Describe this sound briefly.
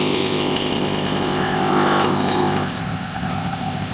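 Racing flat karts' small engines running together, a steady engine sound with no let-up.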